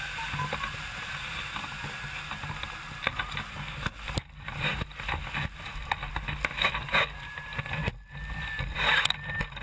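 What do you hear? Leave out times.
Wind rushing over the microphone of a camera mounted on a flying hang glider: a steady, rumbling roar of air.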